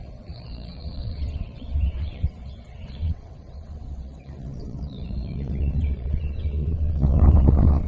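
Outdoor ambience of wild birds chirping over wind rumbling on the microphone. A louder, rough noise builds in the last second or so.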